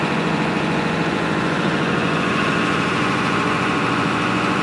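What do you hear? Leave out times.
An engine running steadily at idle, a constant hum with several steady tones.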